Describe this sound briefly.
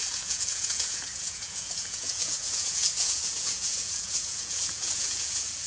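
Forest ambience.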